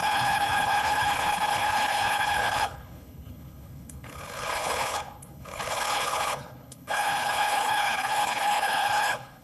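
Small DC toy motor of a home-made cardboard RC truck whirring in bursts as the remote's buttons are pressed. It runs for about three seconds, then makes two shorter, rougher runs, then another two-second run. A single click comes near the end.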